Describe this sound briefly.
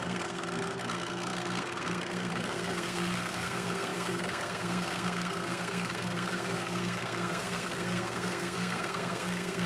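Small cement mixer running with its drum tipped down, a steady motor and drum hum while a watery slurry of mill tailings pours out into a wheelbarrow.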